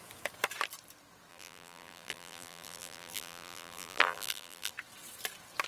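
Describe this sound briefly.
Metal tongs clicking and clacking against a glass bowl and a kettle grill's steel grate as marinated chicken thighs are lifted out and laid on the grill, in irregular knocks. Wind rumbles on the microphone at times.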